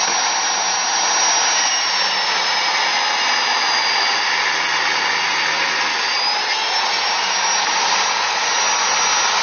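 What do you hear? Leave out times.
Hand-held electric circular saw mounted under a homemade wooden saw table, running steadily with a high whine.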